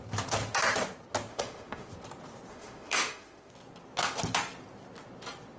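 Plastic bottom cover of a Dell Inspiron 3576 laptop being pressed onto its chassis, its clips snapping into place: a quick run of sharp plastic clicks in the first second and a half, then single louder clicks about three seconds in and twice more around four and a half seconds.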